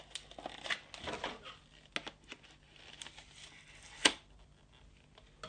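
Cardboard and paper packaging rustling and crinkling as a small knife scrapes and cuts at the paper band around a boxed plastic target mechanism, with scattered light clicks and taps; the sharpest click comes about four seconds in.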